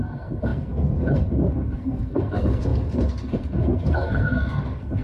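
Electric train heard from inside the carriage, pulling out of the station: a steady low rumble with irregular knocks and clatter from the wheels over points and rail joints, and a few brief high squeals.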